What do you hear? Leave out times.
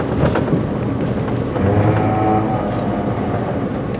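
Truck engine and road noise heard from inside the cab: a steady low rumble.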